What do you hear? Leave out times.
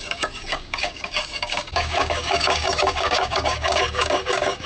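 A large steel knife scraping the skin of a green bamboo pole in rapid rasping strokes, in runs broken by a few brief pauses.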